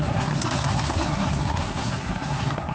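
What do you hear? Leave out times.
Thick ground-soybean stew boiling hard in a pot, bubbling and popping over a steady low rumble.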